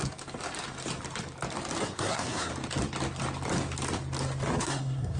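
Paper packing wrap crinkling and rustling as hands pick at it to free it where it is taped, with many irregular sharp clicks and taps. A low steady hum runs underneath.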